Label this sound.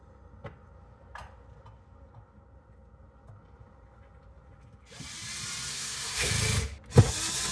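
power drill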